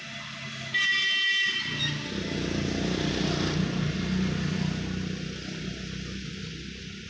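A vehicle horn honks once, briefly, about a second in, then a passing road vehicle's engine and tyres swell and fade away.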